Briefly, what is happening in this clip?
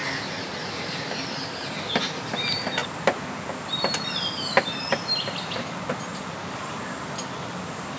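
Outdoor ambience with small birds chirping now and then and scattered sharp clicks and knocks of kitchen work at a stone counter, as a knife cuts through a ball of parotta dough.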